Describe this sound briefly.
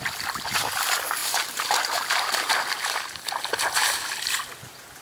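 Footsteps wading through shallow water and mud in a flooded rice paddy.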